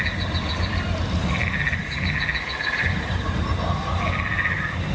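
Frog-like trilling calls in three bouts, each a rapid pulsing trill, over a steady low rumble.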